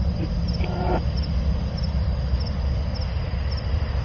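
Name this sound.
cricket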